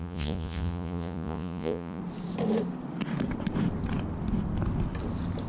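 Irregular knocks and clicks as a European perch flaps in a landing net on wooden deck boards and the net is handled, over a low rumble of wind on the microphone.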